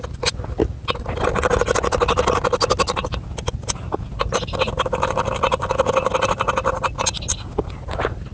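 Ratchet wrench with a star (Torx) bit clicking as it undoes the mounting nuts on a removed EGR valve assembly: faint, rapid clicking in several runs with short pauses.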